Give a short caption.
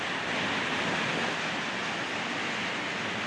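Freight train cars rolling past: a steady rush of steel wheels on rail.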